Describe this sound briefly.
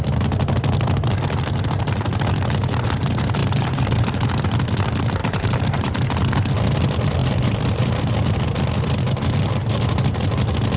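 Race boat's engine running steadily at one speed, a low, even drone with no revving.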